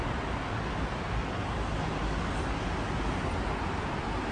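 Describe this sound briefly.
Steady hum of city road traffic heard from high above the street, an even wash of noise with a deep low rumble.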